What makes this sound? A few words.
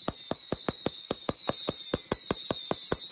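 firework cake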